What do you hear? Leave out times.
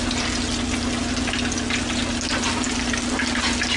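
Breaded fish fillets frying in hot oil in a skillet.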